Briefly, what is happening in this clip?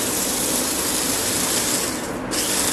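Electric drive motors and mecanum wheels of a small 3D-printed robot car whirring across a tiled floor in stop-start runs.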